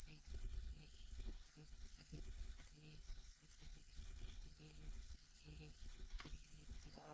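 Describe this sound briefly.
Steady recording noise with no speech: a constant high-pitched whine over a low rumble and hum, with faint scattered clicks. It starts abruptly out of dead silence.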